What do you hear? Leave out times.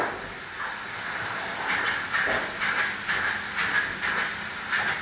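High-pressure two-component spray gun hissing as it sprays truck bed liner material.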